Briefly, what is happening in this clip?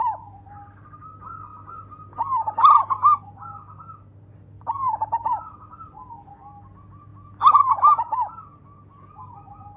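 Local zebra dove (perkutut) singing.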